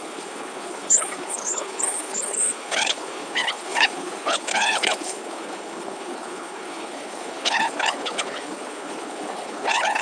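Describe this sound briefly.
Short, high, pitch-bending animal calls in several bouts.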